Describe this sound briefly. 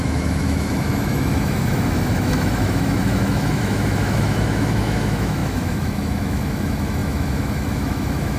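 Ride noise of a moving city bus heard from inside the passenger cabin: a steady engine and drivetrain drone with road noise.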